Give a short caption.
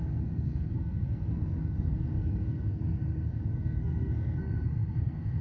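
Jet airliner's turbofan engines at takeoff thrust, a loud steady rumble heard from inside the passenger cabin as the plane lifts off the runway and climbs out.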